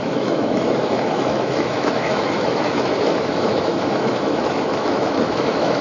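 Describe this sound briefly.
Model train running along the layout track: a small tank locomotive hauling goods wagons, making a steady rumble of wheels on rail and motor hum.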